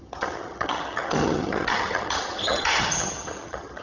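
Table tennis rally: a quick, uneven run of about a dozen light, sharp clicks as the celluloid-type ball strikes paddles and the Donic table. The clicks run over about three seconds, with a brief high squeak near the end, and then stop.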